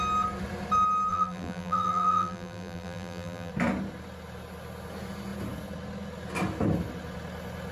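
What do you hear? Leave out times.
Wacker Neuson SW21 skid steer's 74 hp Kohler diesel running steadily.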